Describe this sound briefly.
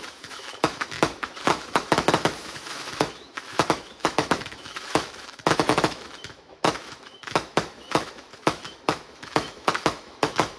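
Aerial fireworks firing continuously.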